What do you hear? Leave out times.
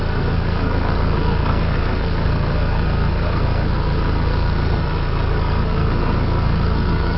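Off-road vehicle's engine idling steadily during a recovery.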